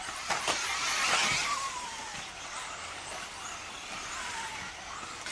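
1/10 scale electric 4WD off-road RC buggies racing on a dirt track: electric motors whining, with one whine falling in pitch as a buggy slows about one and a half seconds in, over a hiss of tyres on dirt. Sharp knocks just under a second in and again near the end, as from buggies landing jumps.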